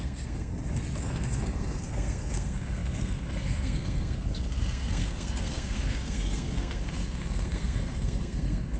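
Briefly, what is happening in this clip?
Light propeller aircraft engine, most likely the tow plane, droning.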